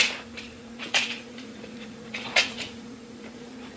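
A dog nosing into a fabric Christmas stocking: three short sniffs and rustles about a second and a half apart, over a faint steady hum.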